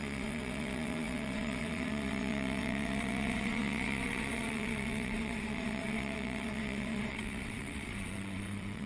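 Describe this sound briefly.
Can-Am quad bike engine running under way, its note rising and falling again and again as the throttle is opened and eased, with steady wind and riding hiss.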